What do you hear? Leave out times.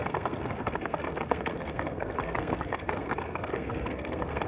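Shopping cart being pushed along pavement, its wheels and wire basket rattling steadily.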